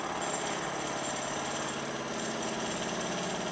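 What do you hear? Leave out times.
Milling machine with its cutter facing the top of a small cast cylinder end plate, a steady machining sound of the cutter taking metal off to bring the part to height.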